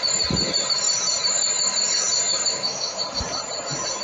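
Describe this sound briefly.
Crickets chirping in steady, evenly repeating high trills.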